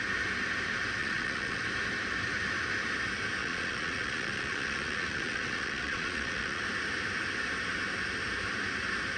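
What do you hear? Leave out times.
Rheem rooftop gas heating unit running during an ignition attempt, its inducer motor giving a loud steady high-pitched whine. The unit's gas valve is suspected of opening too slowly for the flame to carry across the burners to the flame sensor.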